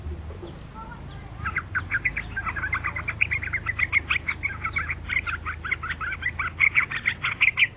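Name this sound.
bulbul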